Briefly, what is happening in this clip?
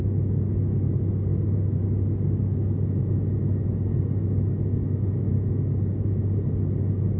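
Steady low drone of an aircraft cabin in flight, engine and airflow noise heard from inside, with a faint high steady tone above it.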